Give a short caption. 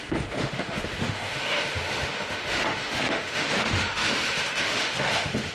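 Clear plastic packaging crinkling and rustling while a cardboard box is shifted about and knocked. A plastic-wrapped horse blanket is being pulled out of the box, with many small crackles and a few knocks along the way.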